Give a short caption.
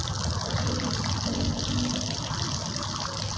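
Water running steadily from an outdoor wall tap and splashing onto wet ground as a small child rinses his feet under it.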